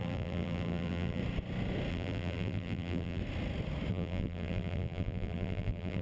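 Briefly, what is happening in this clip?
Ducati Multistrada 1200S's L-twin engine running at road speed, heard from on the bike under a steady rush of wind noise. Its pitch rises and falls again and again as the throttle opens and closes through the curves.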